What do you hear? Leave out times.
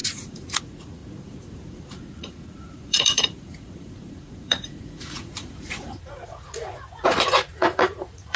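Kitchen scissors snipping through cooked squid on a plate.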